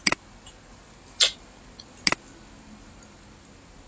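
Computer mouse clicking three times, about a second apart, the first and last as quick double clicks.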